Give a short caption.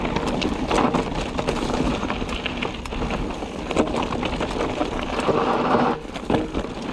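Mountain bike rolling over a rocky dirt trail: tyres crunching on gravel and loose stones, with constant small rattles and knocks from the bike over the bumps.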